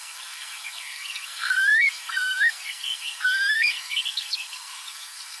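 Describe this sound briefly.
Eurasian curlew calling.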